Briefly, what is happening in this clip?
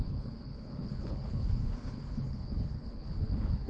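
Outdoor ambience: a steady, unbroken high-pitched whine over a low rumble, with a few faint clicks.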